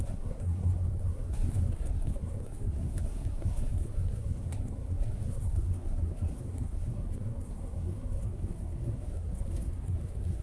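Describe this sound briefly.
Intercity bus on the move, heard from inside the front of the cab: a steady low engine and road rumble.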